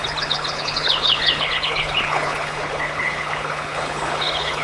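River water running steadily, with a songbird singing a quick run of notes that falls in pitch over about two seconds, then a few short whistled notes near the end.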